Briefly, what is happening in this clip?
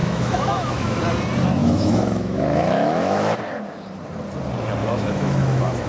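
Renntech-tuned Mercedes E55 AMG's supercharged V8 revving and accelerating hard. The revs rise to a peak.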